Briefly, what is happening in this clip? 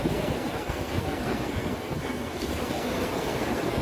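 Surf washing onto the shore and wind buffeting the microphone, a steady rushing noise broken by three brief cuts to silence.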